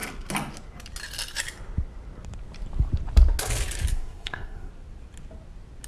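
Metal clinking and rattling from a tube-flaring tool and a metal hydraulic tube being handled and taken apart, in several short bursts, the loudest about three seconds in.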